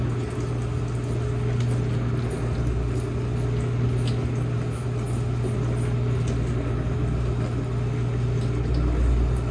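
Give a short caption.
Cats licking pureed pumpkin off a plastic spoon: faint wet lapping ticks over a steady low hum.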